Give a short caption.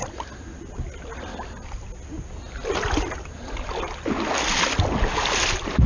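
Kayak moving through shallow creek water.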